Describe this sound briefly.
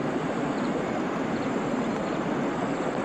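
Steady outdoor ambience: an even rushing hiss with no distinct events.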